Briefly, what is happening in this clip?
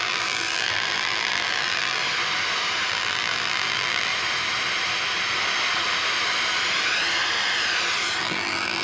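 Steady FM radio static: an untuned FM receiver module hissing through two 4-inch speakers driven by a homemade TDA2030 amplifier board.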